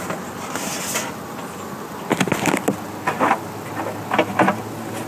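Plastic cover of a Bruno SRE-2750 stair lift being handled and lifted off: quiet at first, then several clusters of light clicks and knocks from about two seconds in.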